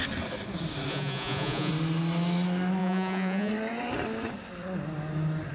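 Car engine at full throttle accelerating down a drag strip, its pitch climbing steadily as it comes closer. It passes about four seconds in, and the pitch drops sharply as it goes away.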